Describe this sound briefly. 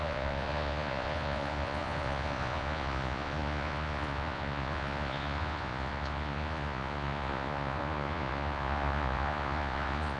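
Car driving: steady tyre and road noise with a low engine rumble.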